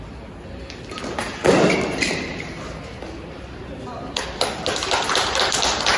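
A badminton rally ends with one sharp smack of a racket on the shuttlecock, about two seconds in, ringing briefly in a large hall. Scattered clapping follows near the end.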